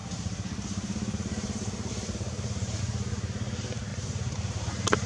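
An engine running steadily at a low, evenly pulsing drone, with one sharp click near the end.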